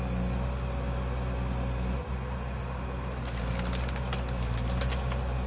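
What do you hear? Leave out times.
Tigercat 1055 forwarder's diesel engine running steadily.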